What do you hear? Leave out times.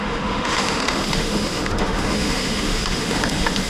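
Trek Rail 7 electric mountain bike being ridden on a dirt trail: steady tyre and wind rumble with drivetrain and frame rattles and clicks.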